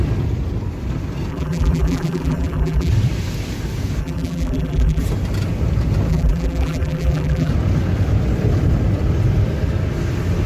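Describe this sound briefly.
Steady low rumble of a vehicle driving, heard from inside the cabin.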